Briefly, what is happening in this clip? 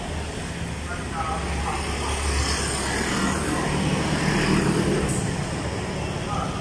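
Street traffic.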